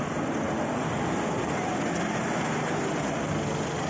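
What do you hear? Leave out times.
Busy city street ambience: steady traffic noise from passing vehicles mixed with the murmur of passers-by's voices.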